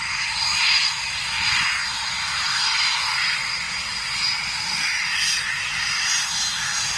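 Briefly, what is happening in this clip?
Eurofighter Typhoon's twin EJ200 turbofan jet engines running at taxi power, a steady jet noise with a thin, high whine held throughout.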